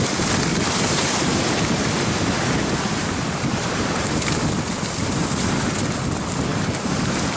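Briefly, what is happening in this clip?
Wind buffeting the microphone of a camera moving fast downhill on skis, mixed with the continuous hiss and scrape of skis on packed snow, loud and steady with a couple of brief dips.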